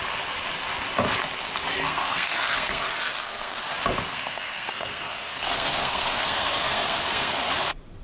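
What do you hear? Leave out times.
Horse steaks frying in hot olive oil.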